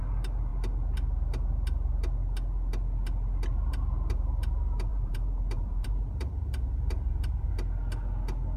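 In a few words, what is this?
turn signal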